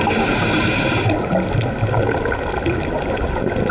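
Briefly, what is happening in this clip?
Scuba diver breathing through a regulator, heard underwater through the camera housing.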